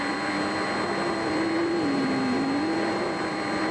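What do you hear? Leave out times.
RC plane's motor and propeller running in flight, heard from on board: a steady drone that wavers up and down in pitch as the throttle changes, over constant wind rush and a thin steady high whine.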